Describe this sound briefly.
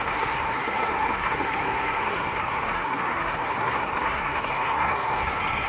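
Kubota RT120 single-cylinder diesel engine of a two-wheel walking tractor running steadily as its cage wheels work through flooded paddy mud.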